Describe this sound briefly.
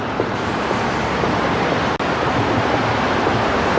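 Steady city street noise of traffic, picked up by a 1980s camcorder's microphone.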